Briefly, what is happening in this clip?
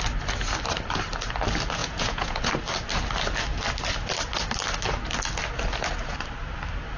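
Plastic snack bag crinkling as it is handled and opened, with dense crackly rustling.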